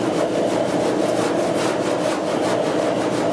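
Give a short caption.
Surform "cheese grater" file scraped back and forth by hand across body filler on a pickup's rear cab panel, a steady dry rasping with a few brief pauses. This is the rough shaping of freshly set filler, before block sanding.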